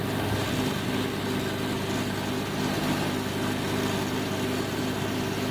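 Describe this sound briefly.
An engine idling steadily.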